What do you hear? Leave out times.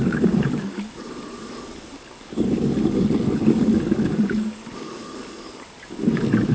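A scuba diver breathing through vintage scuba gear underwater: a quieter inhale with a thin whistle.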